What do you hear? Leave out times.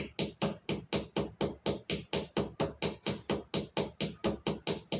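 Hammer tapping to seat a part into a refrigerator door.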